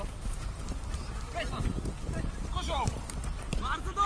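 Soccer players shouting to each other during open play, short calls a couple of times and again near the end, over scattered thuds of running feet and the ball on artificial turf.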